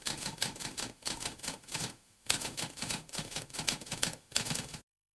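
Typewriter typing: a rapid run of key strikes, a brief pause about two seconds in, then a second run that stops about four and a half seconds in.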